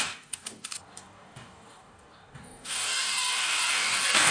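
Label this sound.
power drill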